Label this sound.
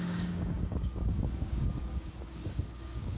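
machinery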